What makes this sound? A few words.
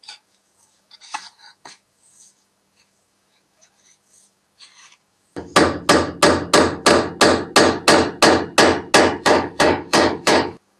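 hammer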